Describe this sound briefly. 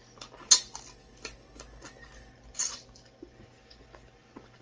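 Close-up eating of snow crab legs: sharp, scattered cracks and snaps of crab shell.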